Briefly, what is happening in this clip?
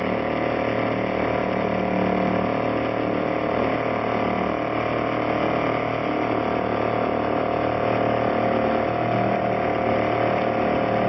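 Boat engine running steadily, heard on board.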